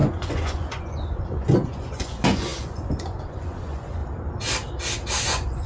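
Light, scattered clicks and knocks of hands and parts being handled on a motorcycle, with a few short hissing sounds about four seconds in. The engine is not running.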